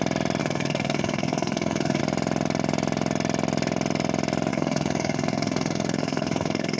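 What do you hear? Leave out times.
Mindrill Yodha-200 pneumatic crawler drill drilling into the ground, its air-driven hammer and rotation running steadily while compressed air blows dust out of the hole.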